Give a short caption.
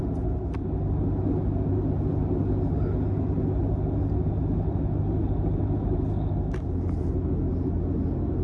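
Car engine and road rumble heard inside the cabin while driving.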